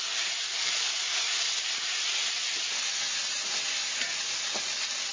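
Hot oil sizzling steadily in a metal wok as ingredients are fried and stirred with a metal spatula, with a few faint ticks from the spatula.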